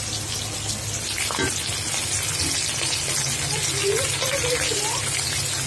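Fish steaks sizzling and spitting in hot oil in an iron karahi. About a second in, a spatula knocks in the pan, and the frying is louder from then on.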